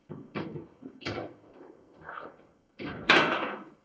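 Foosball table knocking and clattering as the rods are worked: several separate sharp thuds, then the loudest, longer clatter near the end.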